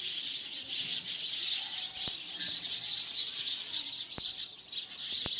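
Steady, high-pitched insect chorus with a fast pulsing beat, crickets or cicadas calling together. Three sharp taps cut through it in the second half.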